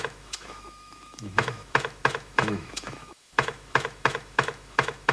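A single computer keyboard key pressed over and over with one finger, making sharp clicks about three a second. The sound cuts out for an instant about three and a half seconds in.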